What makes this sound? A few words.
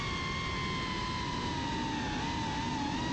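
drone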